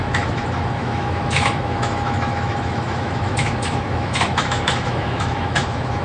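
Pencil drawing on paper in short, quick strokes, about a dozen brief scratchy ticks spaced unevenly, over a faint steady hum.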